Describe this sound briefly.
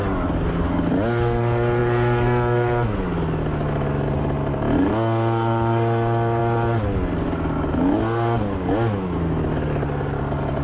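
Dirt bike engine ridden hard, revving up and easing off again and again.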